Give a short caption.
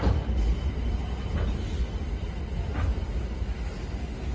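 Container freight wagons rolling past at close range: a steady rumble of steel wheels on rail, broken by a few sharp clicks and knocks as the wagons pass.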